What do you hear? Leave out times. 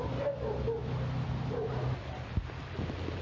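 Steady rain falling on wet paving over a low steady hum.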